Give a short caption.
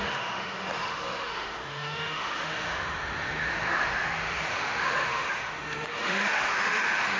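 Snowmobile engine pulling up a steep snowy hill.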